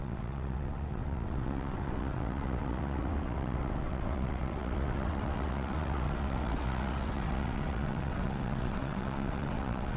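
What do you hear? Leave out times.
Steady road and traffic noise heard from a motorbike riding through city streets: engines and tyres under a heavy low rumble, with no breaks.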